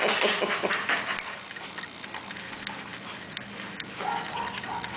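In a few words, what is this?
dog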